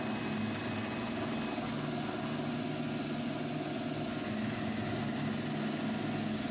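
Tormach CNC lathe running under program: a steady machine hum from the spindle with a hiss of coolant, as the spot drill works the part.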